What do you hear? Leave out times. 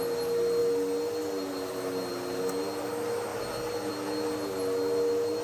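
Bagless upright vacuum cleaner running while pushed back and forth over a rug.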